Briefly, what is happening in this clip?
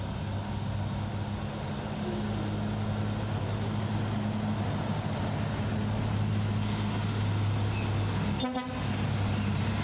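Heavy diesel truck engines pulling uphill.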